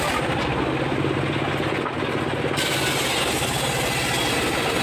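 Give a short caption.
Stationary engine running steadily, driving a homemade circular saw bench.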